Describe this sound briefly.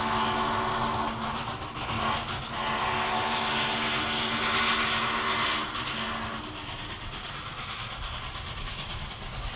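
Steam locomotive whistle blowing a long signal broken into separate blasts, over the steady running noise of a moving train.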